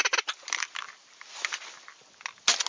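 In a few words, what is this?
dog splashing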